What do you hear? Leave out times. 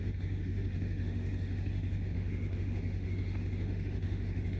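An engine running steadily with a low, even hum that does not change pitch.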